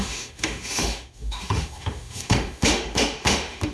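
Small hand chisel knocking and scraping at a treasure-chest dig-kit block, chipping it open in a quick, uneven run of taps, roughly three a second.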